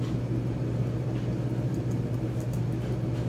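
Steady low hum of background room noise, with a few faint short clicks.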